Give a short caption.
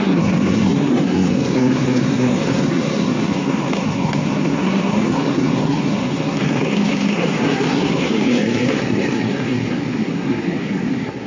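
Motorcycle engine rounding a hairpin bend.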